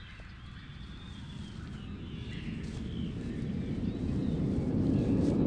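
Birds chirping in woodland ambience, with a low rushing noise that swells steadily louder, becoming the loudest sound near the end.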